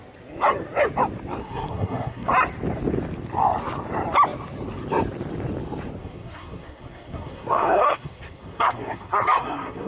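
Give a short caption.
Several dogs barking in short, scattered barks: a few single barks early on.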